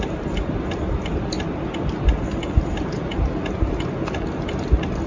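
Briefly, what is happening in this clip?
Meltwater dripping from melting icicles.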